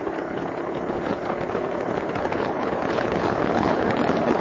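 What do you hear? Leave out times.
Go-kart engine running hard on track as heard from on board.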